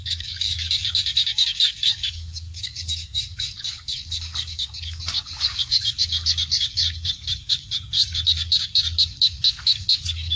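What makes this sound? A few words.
frogs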